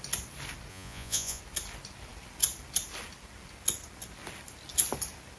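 Thinning scissors snipping dog hair around a small dog's eyes and face: quiet, irregular snips at an uneven pace.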